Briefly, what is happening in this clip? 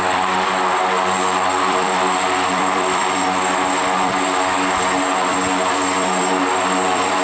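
FMA IA-58 Pucará's twin Turbomeca Astazou turboprops running as the aircraft taxis: a steady, loud propeller drone with a high, thin turbine whine above it.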